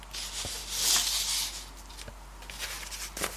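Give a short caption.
Handling noise as a camera on a tripod is unlocked and repositioned: soft rubbing and rustling with a few scattered clicks, over a steady low hum.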